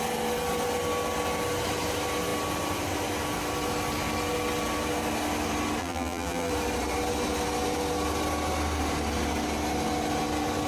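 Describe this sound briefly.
Steady whirring hum of running electric machinery, with a few constant low tones held throughout.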